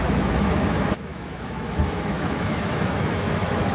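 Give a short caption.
Steady running of heavy vehicles, with engine hum and traffic noise.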